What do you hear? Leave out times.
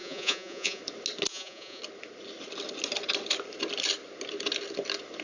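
A small screwdriver prying and scraping at the plastic frame holding a small camera mirror: a run of small irregular clicks and scratches.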